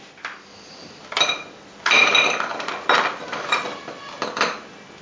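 Pieces of homemade layered chocolate tipped out of a plastic container onto a plate, clattering in a run of short clinks, loudest a little over one and a half seconds in.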